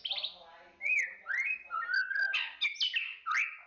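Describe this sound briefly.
White-rumped shama singing almost without pause.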